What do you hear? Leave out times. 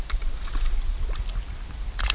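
A small smallmouth bass splashing into the river as it is tossed back, over a steady low rumble.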